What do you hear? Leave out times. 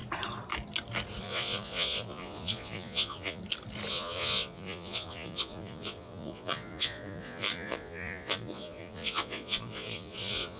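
Close-miked chewing and biting of a mouthful of rice and vegetables eaten by hand, with many small wet mouth clicks and lip smacks.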